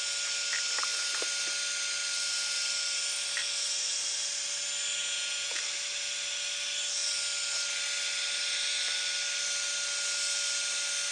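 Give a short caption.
Electric heat gun running steadily, its fan whining and hot air rushing, as it shrinks a molded heat-shrink boot onto a wiring harness branch point.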